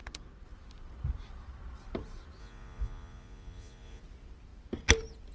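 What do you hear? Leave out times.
Scattered metal clicks and clinks of hand tools and parts on a stripped moped engine.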